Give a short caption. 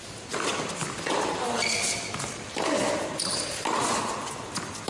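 Tennis rally on an indoor hard court.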